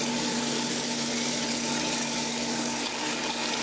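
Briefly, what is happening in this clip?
Ruwac DS1220 3-horsepower continuous-duty industrial vacuum running steadily with a whine, sucking wood pellets up through a metal wand and hose.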